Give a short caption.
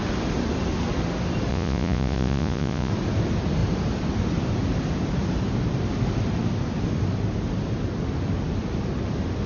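Waterfall rushing, a loud, steady, even noise heard from inside a rock tunnel.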